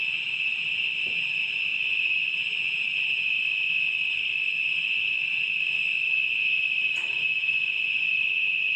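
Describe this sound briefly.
Steady, high-pitched whistling hiss of oxygen escaping through the valves and fittings at the rear of a liquid oxygen tank trailer as it is unloaded. A few faint knocks come through underneath.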